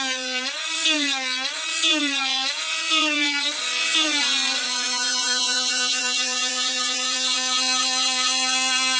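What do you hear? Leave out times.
Small electric rotary tool spinning a felt polishing wheel against a steel blade, a steady high motor whine that starts right away.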